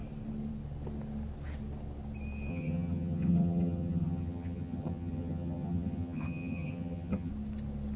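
A steady low hum made of several held pitches, with a short high chirp coming back about every three to four seconds and a few faint clicks.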